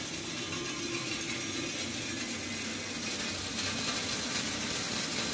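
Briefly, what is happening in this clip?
Asphalt drum mix plant running: steady mechanical noise of its conveyors and rotating drum.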